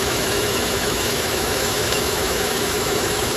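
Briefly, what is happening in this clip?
Pork chops sizzling in oil in a hot cast iron skillet: a steady hiss.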